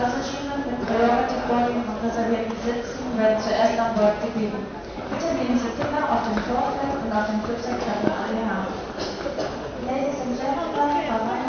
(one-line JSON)
{"title": "Lübeck airport, check-in hall - waiting line", "date": "2013-09-24 09:28:00", "description": "passengers of three different flights waiting in line for their check-in, talking, moving about their luggage, quieting down their kids.", "latitude": "53.81", "longitude": "10.70", "altitude": "13", "timezone": "Europe/Berlin"}